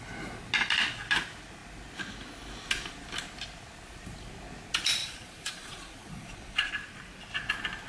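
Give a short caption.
Irregular light clicks and knocks of 3D-printed plastic toy parts being handled and fitted together by hand, with a few sharper taps among them.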